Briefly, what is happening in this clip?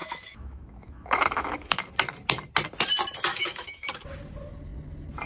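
Filled glass jars clattering and clinking as they tumble down concrete steps, with glass breaking. Several separate runs of rapid hits, with short pauses between them.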